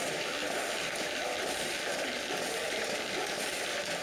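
A Messinger 25 hp stationary engine running belted, giving a steady hiss with a fast run of light clicks and knocks from its moving parts.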